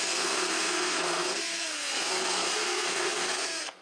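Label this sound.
power drill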